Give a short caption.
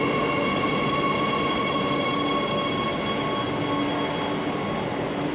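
Madrid Metro series 8400 electric train arriving at the platform.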